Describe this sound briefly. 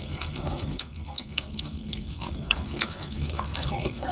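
A steady high-pitched insect trill, pulsing rapidly and without a break, over soft wet clicks and smacks of two people eating rice and egg curry with their hands from steel plates.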